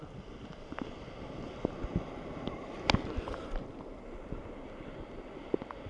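Shallow sea water washing and splashing close to the microphone, with wind buffeting it. Scattered short sharp knocks run through it, the loudest about three seconds in.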